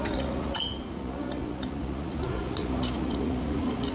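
A spoon clinking against a cup, with one sharp clink that rings briefly a little under a second in, then quieter stirring over steady background room noise.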